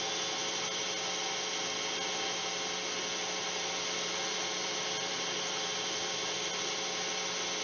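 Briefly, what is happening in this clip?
Metal lathe running at a steady speed: an even motor and drive hum made up of several steady tones.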